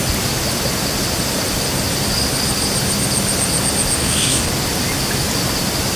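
Forest insects chirring steadily in one high tone, with a high, rapid pulsing trill from about one and a half to four and a half seconds in.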